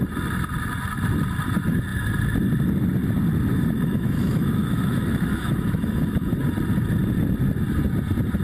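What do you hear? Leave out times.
Motorcycle engine running at road speed with wind noise on the microphone, a steady low-pitched sound.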